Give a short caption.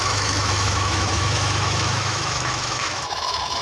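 Small electric motor and gearbox of a homemade 1/10-scale RC dump truck whirring steadily with a thin whine as it drives over concrete under a full load of mangoes.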